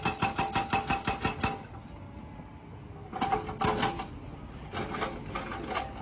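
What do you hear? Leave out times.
Excavator-mounted hydraulic breaker hammering concrete road paving in a rapid, even train of blows, over the excavator's diesel engine running.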